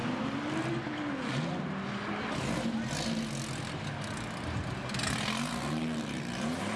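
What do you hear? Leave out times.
Dodge Viper 8.4-litre V10 engines idling with a steady low rumble.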